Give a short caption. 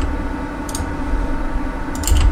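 Computer keyboard keys and mouse clicking at irregular intervals as Blender shortcuts are pressed and vertices are selected, over a faint steady hum.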